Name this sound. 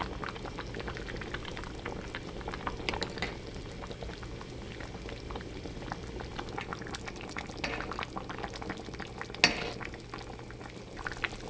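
boiling stew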